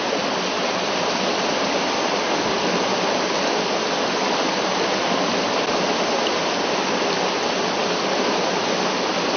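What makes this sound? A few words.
water main break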